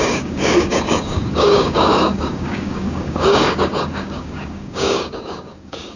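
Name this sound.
breathing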